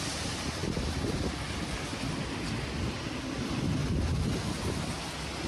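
Storm wind gusting against the microphone in irregular low rumbles over a steady hiss of rain.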